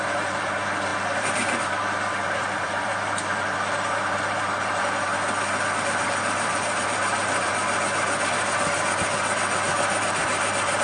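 Small metal lathe running steadily under medium power feed, its tool taking a turning cut along cast aluminium round stock: a constant motor and gear hum with no change in pitch.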